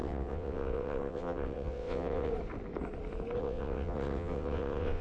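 Onewheel electric board's hub motor whining as it rides a dirt trail, one thin tone that wavers in pitch with speed, over a low rumble of the tyre on the ground and scattered clicks from twigs and debris under it.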